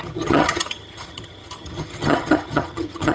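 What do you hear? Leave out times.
A thin pick scraping and clicking inside a Briggs & Stratton 5 HP carburetor body, prising out crusted dirt and old deposits. The strokes are irregular.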